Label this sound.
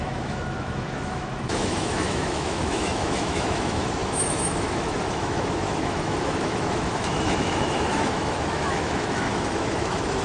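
ambient noise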